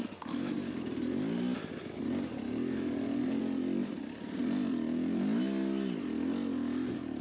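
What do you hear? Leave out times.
Sherco 300 SE Factory two-stroke enduro motorcycle engine revving up and falling back over and over in first gear, as the throttle is blipped on and off.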